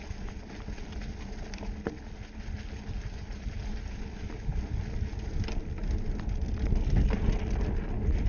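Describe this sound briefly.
Mountain bike riding fast over a leaf-covered dirt trail: wind buffeting the microphone with a low rumble, tyres rolling over the ground, and frequent small knocks and rattles from the bike over bumps.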